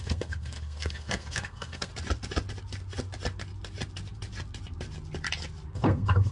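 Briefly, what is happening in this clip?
Tarot cards being shuffled by hand.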